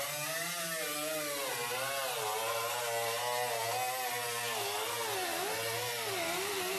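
Pneumatic cutoff wheel cutting the sheet-steel fender lip of a truck's rear wheel well: a steady high whine over hiss, its pitch sagging and recovering as the wheel bites into the metal, cutting off abruptly near the end.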